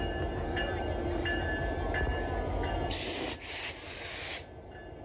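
Diesel locomotive of the Canadian Pacific Holiday Train running past close by, its bell ringing about twice a second over the engine. About three seconds in, a loud hiss lasts about a second and a half, and the engine is quieter after it.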